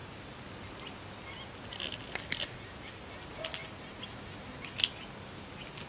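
A few faint, short, crisp crunches and clicks from a young vervet monkey feeding on pieces of butternut and pawpaw in dry grass. They come mostly in the middle, about five in all, over a quiet background.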